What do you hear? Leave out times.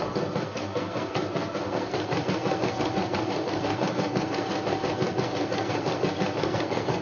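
CNY E960 computerized embroidery machine stitching a design on its hoop during a test run: a fast, steady chatter of needle strokes over the hum of its motors.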